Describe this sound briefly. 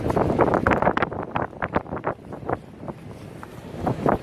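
Skateboard wheels rolling over concrete paving, a low rumble broken by many irregular clacks and knocks, with wind buffeting the microphone.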